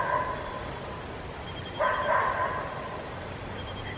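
A dog barking, once at the very start and again about two seconds in.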